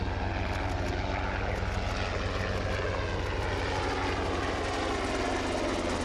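Sikorsky S-70C twin-turboshaft helicopter running: a steady low drone with rapid regular pulsing and a whine that slides in pitch, the low tone shifting near the end.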